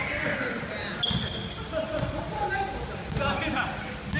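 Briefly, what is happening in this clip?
Basketball bouncing and dribbled on a wooden gym floor during a game, with players calling out to each other in bursts, echoing in a big indoor hall.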